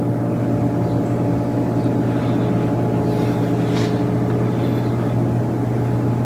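Steady low hum with faint, even higher tones over it: the room tone of the gym, with one faint tick about four seconds in.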